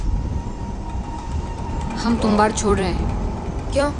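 Film trailer soundtrack: a low rumble with a faint sustained tone under it, and a short spoken line about two seconds in.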